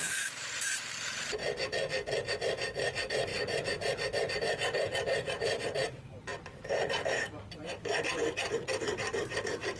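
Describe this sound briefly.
Angle grinder with a flap disc grinding a steel cleaver blade, the motor running with a steady whine under the grinding.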